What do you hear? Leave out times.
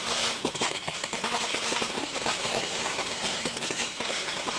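Cross-country skis sliding and crunching over tracked spring snow, a continuous dense crackle of many small clicks.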